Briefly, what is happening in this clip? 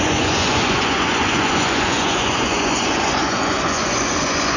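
Planet X gas canister stove's burner running under its pot, a steady loud hiss that starts right after it is lit.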